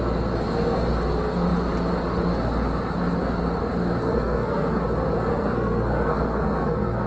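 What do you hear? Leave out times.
Strong Scott 150 cu ft ribbon blender running empty, its 30 HP Baldor motor turning the mild-steel ribbon agitator in the trough. The running noise stays steady and even throughout.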